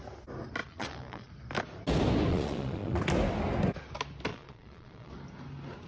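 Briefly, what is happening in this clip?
Skateboards rolling over concrete with the hiss of the wheels, broken by many sharp pops and clacks as tails strike the ground and boards land, across several short clips.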